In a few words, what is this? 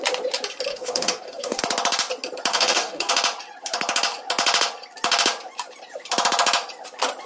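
hammer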